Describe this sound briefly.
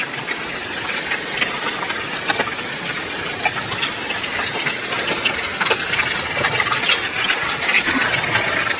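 Diced potatoes and eggs sizzling in oil in a skillet over a wood fire: a steady frying hiss with scattered sharp pops.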